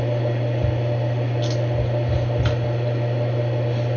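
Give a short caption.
Scattered computer mouse clicks, about ten spread irregularly, over a steady low hum.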